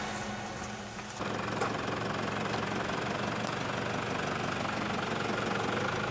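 Toyota Hilux dual-cab ute engine idling steadily. The idle comes in abruptly about a second in, after a louder sound fades out.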